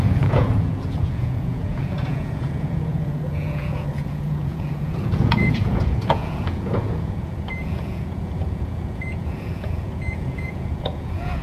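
Steady low machinery hum in an elevator lobby, with handling clicks and a sharper click about halfway through as a hall call button is pressed. Several short high beeps follow in the second half.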